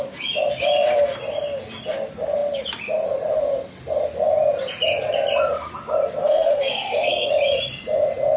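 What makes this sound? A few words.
dove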